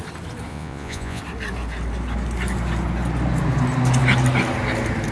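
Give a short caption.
A bull terrier puppy and a schnauzer play-fighting.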